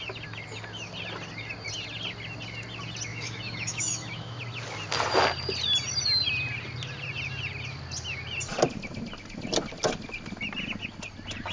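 A flock of young Cornish Cross meat chicks peeping steadily. A brief rustle comes about five seconds in, and a few sharp clicks come near the end.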